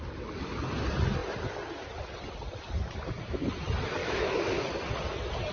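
Small sea waves breaking and washing over rocks and shingle at the shoreline, with a surge about four seconds in. Wind buffets the microphone throughout.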